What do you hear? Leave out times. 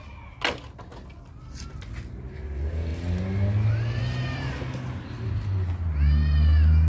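A few sharp knocks and clatters.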